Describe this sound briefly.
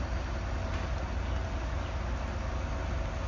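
MaK G 1206 diesel-hydraulic locomotive idling at a standstill.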